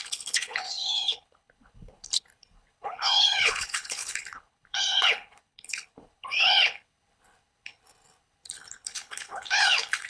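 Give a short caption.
A young kitten meows repeatedly, each call a short rising-and-falling cry, with a towel rustling in between.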